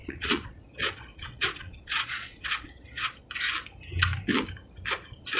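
A person chewing a mouthful of coleslaw, a steady run of chews about two a second.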